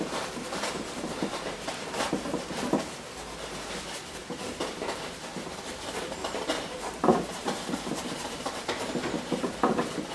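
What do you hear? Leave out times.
A paintbrush dabbing and scrubbing oil paint onto canvas: faint, irregular scratchy taps and strokes.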